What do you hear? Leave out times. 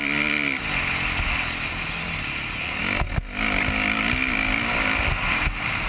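Motocross bike engine revving up and down through corners and gear changes, heard from a helmet camera with wind rushing over the microphone.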